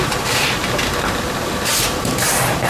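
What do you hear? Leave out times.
A square of origami paper folded corner to corner and creased by hand: several short, dry rustles and crinkles of the paper.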